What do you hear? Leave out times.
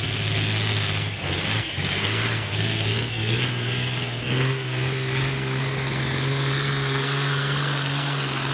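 Pulling tractor's engine running hard under load as it drags a weight-transfer sled down the track.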